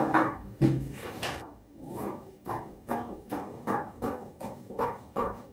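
Scissors snipping through Ankara print fabric along a curved neckline: a faint run of short cuts, about two or three a second.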